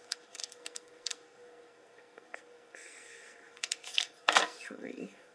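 Small clicks and taps of art pens and a marker being handled on a desk. There is a brief rustle about two and a half seconds in and a louder scrape about four seconds in, over a faint steady hum.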